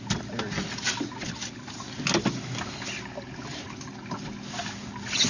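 Handling noise: scattered clicks and knocks with rustling as a caught walleye and fishing rod are handled. The loudest knock comes about two and a half seconds in.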